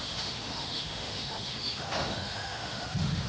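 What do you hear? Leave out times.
Small birds chirping over and over in the background.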